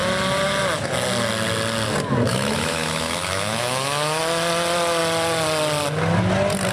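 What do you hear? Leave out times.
Several stock compact-car engines revving hard in a demolition derby, their pitch rising and falling again and again as the cars accelerate, back up and push against each other.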